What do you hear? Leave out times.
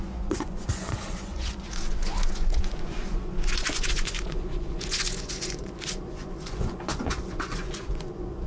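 A cat toy waved by hand, giving several short bursts of crinkling rustle, with a couple of sharp knocks between them.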